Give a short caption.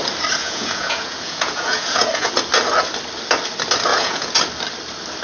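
Tikka masala sauce simmering and bubbling in a metal pan with a steady sizzle. A steel ladle stirs it and clinks against the pan.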